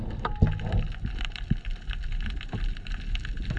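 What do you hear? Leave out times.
Underwater ambience heard through a diver's camera housing.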